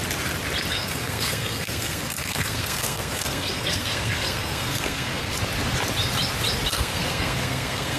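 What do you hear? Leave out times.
Dogs eating from a hand: irregular soft clicks, licks and small crunches of chewing, scattered through, with faint short chirps in the background.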